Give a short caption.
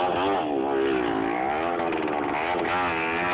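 Jawa 20 single-cylinder two-stroke motorcycle engine revving up and down repeatedly under load on rough ground.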